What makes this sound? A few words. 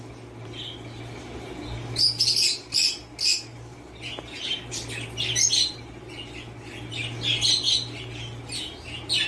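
lovebird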